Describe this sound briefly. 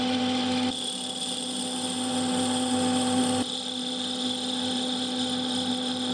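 Electric power tool motor running steadily with a strong even hum.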